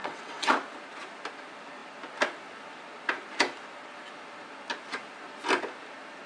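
Irregular sharp clicks and taps of a 3D-printed plastic grill and a small screwdriver against the plastic body of an RC truck as the grill's bolts are driven in. About ten knocks at uneven intervals, the loudest about half a second in.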